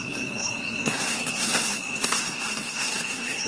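Crickets trilling steadily, with a soft hiss about half a second in.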